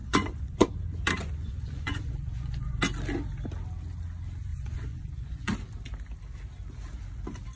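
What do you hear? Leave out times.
Metal spatula knocking and scraping against a wok as chopped duck and greens are stir-fried.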